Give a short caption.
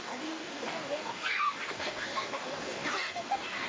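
Water pouring over a low concrete weir in a steady rush, with several excited voices shouting and calling over it throughout.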